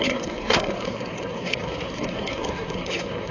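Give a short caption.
Riding noise of a cyclocross bike on a grass course.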